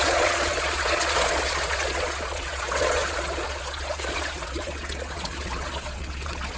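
Water splashing and churning as a swarm of catfish thrashes at the surface to feed on food scraps. It is loudest at first and eases to a steadier wash.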